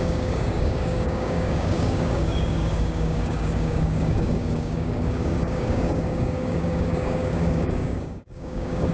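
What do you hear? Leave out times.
Hydraulic pump of a custom hydraulic RC excavator whining steadily under load as the bucket digs soil.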